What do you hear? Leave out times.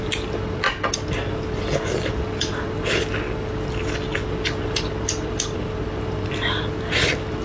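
Close-miked eating of boiled beef rib meat: many short wet clicks and smacks of biting, tearing and chewing, over a faint steady hum.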